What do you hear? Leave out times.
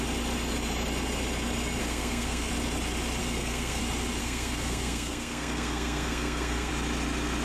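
Gas-engine portable band sawmill running steadily under load as its band blade cuts lengthwise through a pine log, with a few brief dips in the engine note.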